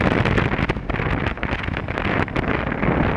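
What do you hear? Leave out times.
Motorcycle riding at road speed: wind rushing over the microphone with the bike's engine running underneath.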